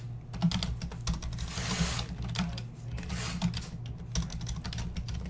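Typing on a computer keyboard: a quick, irregular run of plastic key clicks.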